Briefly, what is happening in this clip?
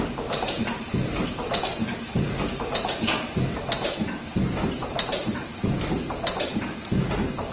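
A 1923 R. Wolf portable steam engine (Lokomobile) running slowly and evenly.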